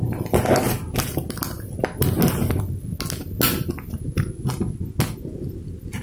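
Close handling of a handbag: rustling of its material and a string of small clicks and taps from fingers on its metal turn-lock clasp and studs, one sharper click a little before the middle.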